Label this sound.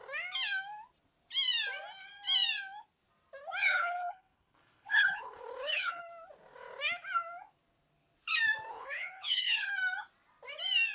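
cat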